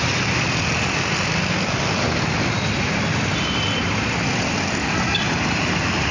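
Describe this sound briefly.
Steady city road traffic: cars and motorbikes passing, with a few short horn toots.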